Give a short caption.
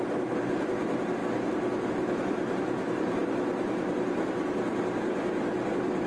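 Gato-class submarine diesel engine running steadily, a loud, even drone that does not change.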